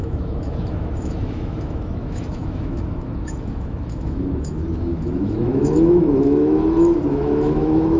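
Road traffic rumble with a vehicle engine speeding up on the street alongside, its pitch rising about halfway through and then holding as the sound grows louder. Light metallic jingling ticks come about twice a second, in step with walking.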